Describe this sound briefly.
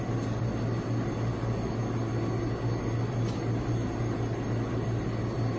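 Steady machine drone of a commercial kitchen's running equipment: a strong low hum with a few fainter steady tones above it, unbroken throughout.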